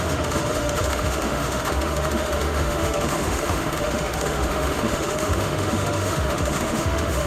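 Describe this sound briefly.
Bernina Q24 longarm quilting machine running steadily as it free-motion stitches, with a constant hum.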